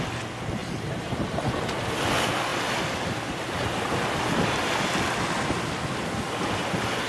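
Wind buffeting the microphone over the rush of waves and water along a sailing yacht's hull as it moves through open sea, swelling briefly about two and a half seconds in.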